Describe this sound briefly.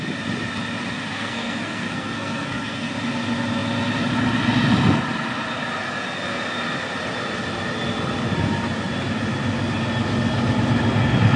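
Soviet-built 3TE10M/2TE10M diesel freight locomotive, with 10D100 two-stroke opposed-piston diesel engines, working hard under load as it hauls a freight train, its engine drone growing louder as it approaches.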